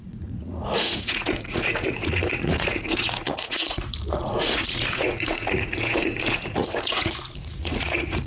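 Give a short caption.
Close-miked eating sounds: wet chewing and smacking of a block of Spam topped with cheese.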